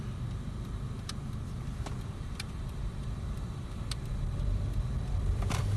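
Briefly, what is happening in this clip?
Toyota car driving, heard from inside the cabin: a low engine and road rumble.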